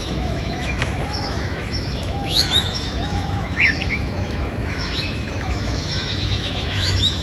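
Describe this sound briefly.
Small birds chirping and twittering in quick bursts, faint against a quiet background. Under them are soft taps and squelches from a metal masher pressing boiled pumpkin in a pan.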